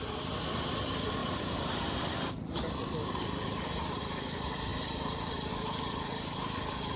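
1/10-scale KingKong RC Lurker model truck's electric drivetrain whining steadily as its oversized tyres churn through thick mud, with a dense grinding, slurping noise under the whine. The sound cuts out very briefly twice.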